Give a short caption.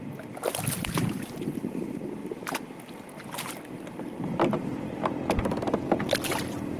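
Irregular splashes and knocks at the side of a kayak as a hooked fish is brought alongside and handled at the water, over wind and lapping water.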